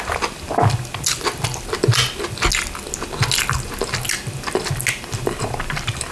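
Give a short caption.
Close-miked chewing of a mouthful of rice and egusi soup, with many irregular wet mouth clicks and smacks.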